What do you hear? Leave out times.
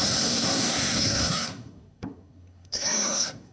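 Cordless drill drilling out a plastic piece in a Crown Victoria wiper motor.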